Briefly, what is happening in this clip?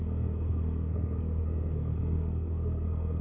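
A boat's motor heard underwater while it tows along: a steady low rumble with water rushing past the camera.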